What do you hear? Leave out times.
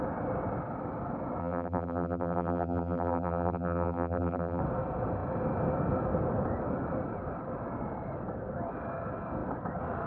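Harley-Davidson Sportster's V-twin engine running at road speed, heard from the handlebars under steady wind noise.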